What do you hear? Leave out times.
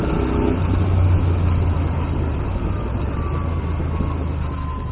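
Royal Enfield Interceptor 650's parallel-twin engine through Enfield Precision silencers with the baffles in, heard from the rider's seat at road speed.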